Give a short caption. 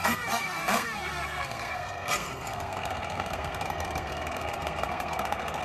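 Small two-stroke gas engines of 1/5-scale RC drag cars running and revving.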